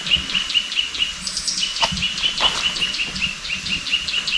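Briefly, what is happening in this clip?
Running water trickling and splashing in a mountain stream.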